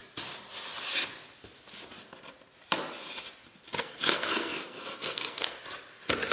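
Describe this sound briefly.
Cardboard shipping boxes being opened by hand: packing tape slit with a knife and pulled off, and flaps pulled open. An irregular run of short rustles, tears and knocks.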